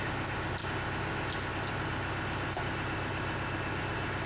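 A few light clicks and small rustles of saddle tack being handled and adjusted on a standing horse, over a steady background hiss.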